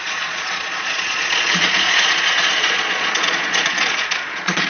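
3D-printed plastic marble machine being hand-cranked by the knob on top: a dense, continuous clicking and rattling of its printed gears, screw lift and marbles. It builds after about a second and thins out near the end.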